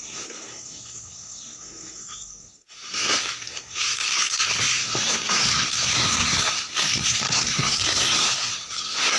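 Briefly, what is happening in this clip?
Footsteps crunching through dry leaf litter and twigs and brushing past undergrowth, in two stretches of loud crackling rustle with a quieter lull between them.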